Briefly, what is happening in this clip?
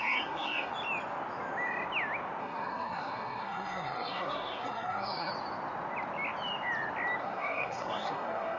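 Small songbirds chirping in short high phrases, heard again and again over a steady rushing background noise.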